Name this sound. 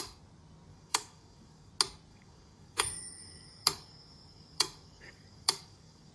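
metronome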